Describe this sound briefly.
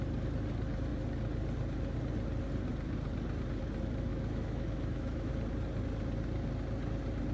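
Engine of a water-well boring rig running steadily, with a constant hum through it. Muddy drilling water gushes from the rig's discharge pipe into the pit.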